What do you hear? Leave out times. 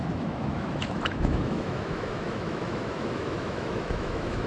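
Steady rush of a small mountain creek running over rocks and riffles.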